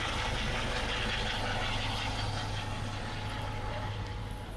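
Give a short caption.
US Coast Guard MH-65 Dolphin helicopter flying past.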